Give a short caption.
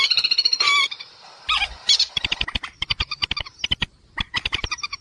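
Purple swamphens calling.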